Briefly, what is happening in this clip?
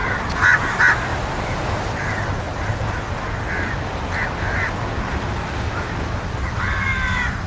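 Birds calling again and again: many short calls.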